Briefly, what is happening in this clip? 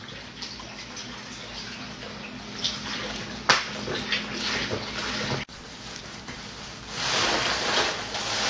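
Liquid pouring from upturned plastic bottles into a large plastic tub of punch.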